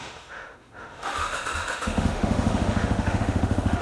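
Yamaha WR250R single-cylinder dirt bike engine being started: a brief crank about a second in, then it catches and runs at idle with a quick, even beat.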